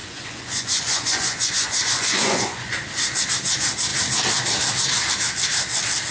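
Lockwood padlock body being wet-sanded, rubbed back and forth on wet abrasive paper: faint, quick scraping strokes, several a second, that stop near the end.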